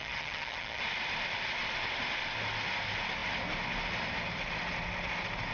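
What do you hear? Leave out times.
Ford Mustang's engine running hard at track speed, its revs rising and falling through the gears over steady wind and road noise.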